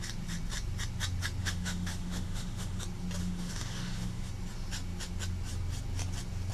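Quick, repeated scratchy strokes of a foam ink-blending applicator rubbed along the edges of paper flower petals, about five or six strokes a second, to distress the edges with ink. A steady low hum runs underneath.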